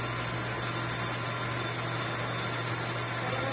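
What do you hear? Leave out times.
Machine-shop machinery running: a steady low hum with an even mechanical noise over it.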